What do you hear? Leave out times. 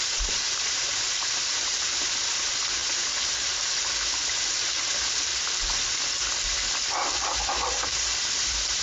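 Flour-dredged chicken pieces deep-frying in a pan of hot oil: a steady sizzle, with a few short louder pops scattered through.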